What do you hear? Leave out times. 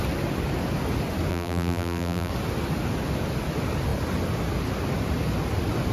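Manavgat waterfall's water rushing steadily, an even unbroken roar of falling and churning river water.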